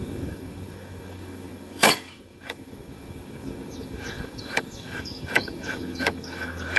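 Metal clicks from a screwdriver working an Audi A6 C5's hood latch mechanism: one loud sharp snap about two seconds in, then a run of lighter clicks and taps. Birds chirp faintly in the background.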